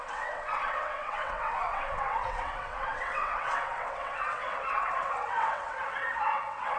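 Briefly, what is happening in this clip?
A pack of beagles baying continuously, many voices overlapping in a steady chorus. This is the pack in full cry while running a rabbit on its scent trail.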